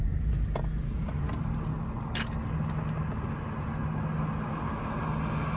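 Volkswagen Touareg driving, heard from inside the cabin: a steady low engine hum and road rumble, with one light click about two seconds in.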